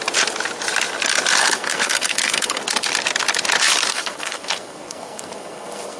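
MRE flameless ration heater's plastic sleeve and the foil retort pouch inside it crinkling and crackling in a quick string of rustles as the heated pouch is pulled out; the crinkling stops about four and a half seconds in.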